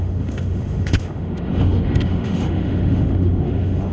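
Crab-pot rope being hauled hand over hand over a wooden pier railing, with a steady rumbling noise underneath and a single sharp click about a second in.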